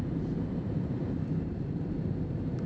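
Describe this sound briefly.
Steady cabin noise inside an Airbus A320 airliner on its descent to land: the low rumble of airflow and the turbofan engines, with a faint steady hum running through it.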